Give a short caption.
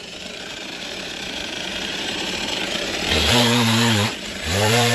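Gasoline chainsaw cutting through a waterlogged dock log. It is throttled up in about a dozen bursts, each rising and falling in pitch, with dips back toward idle between them.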